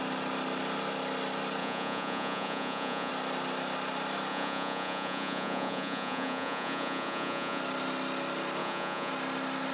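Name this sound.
pickup truck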